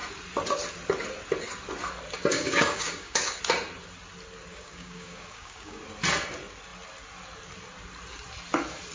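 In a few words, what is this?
spatula stirring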